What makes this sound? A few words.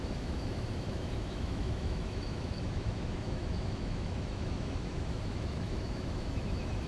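flowing water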